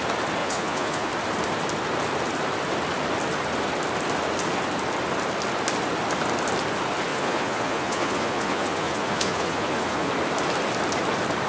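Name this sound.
rain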